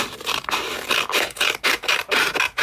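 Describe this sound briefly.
Paper rustling and sliding as scraps of decorative paper are handled and laid down, with small scissors snipping through paper.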